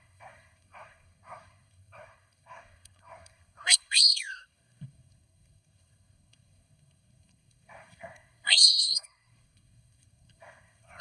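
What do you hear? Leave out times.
Handler's herding whistle commands to a working stock dog: about seven sharp whistles, some rising and some falling in pitch, which are the loudest sounds.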